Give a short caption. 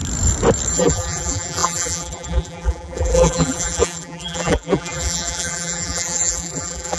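Handling noise from a spinning reel worked by hand right at the microphone: scattered knocks and clicks.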